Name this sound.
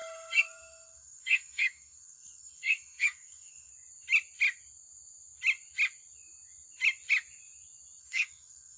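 bulbul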